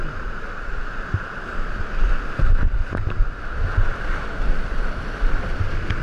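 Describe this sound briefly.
Whitewater rapids rushing loudly from inside a kayak run, a steady roar of churning water with irregular low buffeting on the microphone and a couple of sharp knocks.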